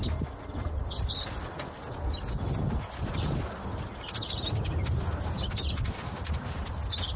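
A small bird chirping in short calls about every second, over a low rumble and scattered faint clicks.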